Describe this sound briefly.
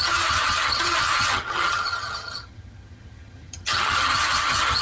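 Mazdaspeed6's turbocharged 2.3-litre four-cylinder being cranked over on the starter in four long bursts separated by short pauses, a steady starter whine over the even chug of the compression strokes. The engine is not starting: a no-start that the owner is still chasing, now and then trying to kick.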